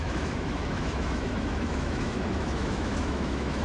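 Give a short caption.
Freight train cars rolling past at close range: a steady rumble with the clickety-clack of wheels over the rail joints.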